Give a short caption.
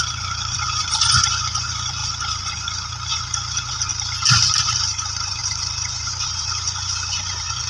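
Fiat farm tractor's diesel engine running under load, with a rattle, heard at a distance.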